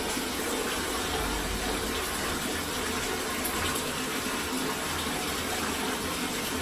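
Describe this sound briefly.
Bathtub tap running, water pouring into the tub as it fills in a steady, unbroken rush.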